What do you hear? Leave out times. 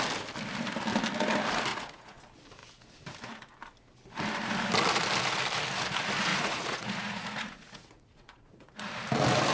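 Ice cubes poured from a bucket, clattering and rattling into a clear plastic tub in three long pours.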